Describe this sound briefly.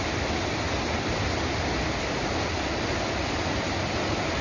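Whitewater rapids of the Deschutes River rushing in a steady, loud wash of noise.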